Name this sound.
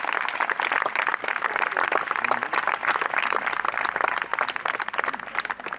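applause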